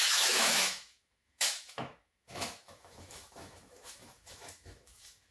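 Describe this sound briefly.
A cardboard box being closed and sealed.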